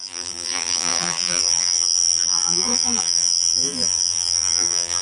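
Night insects trilling in a steady, high, finely pulsing chorus, with a single sharp click near the end.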